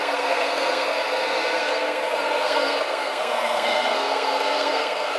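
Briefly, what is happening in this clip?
Radio-controlled Volvo L250G wheel loader model driving, its motors and drivetrain making a steady whir, with a low tone that rises and falls.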